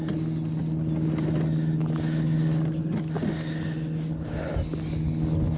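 A boat motor hums steadily at one even low pitch, with a few light knocks on the aluminium boat.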